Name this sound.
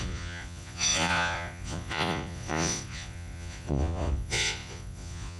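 tire iron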